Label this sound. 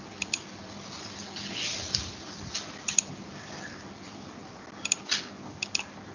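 computer mouse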